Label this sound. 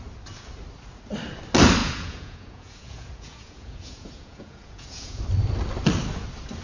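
breakfall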